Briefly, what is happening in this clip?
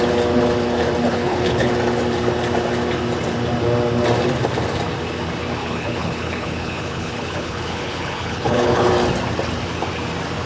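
Portable DC metal disintegrator running, its electrode arcing into an aluminum rivet under coolant: a steady machine hum with a few held tones over a noisy crackle.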